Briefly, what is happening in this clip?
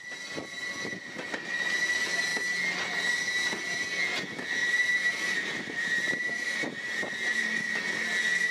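Freight train of tank cars rolling slowly past, its wheels squealing in a steady high-pitched tone over the rumble and clicking of wheels on the rails.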